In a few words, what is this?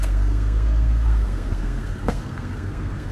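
road traffic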